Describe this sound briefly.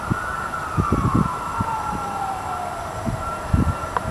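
A distant fire truck siren wailing in slow rising and falling sweeps, with occasional low thumps close to the microphone.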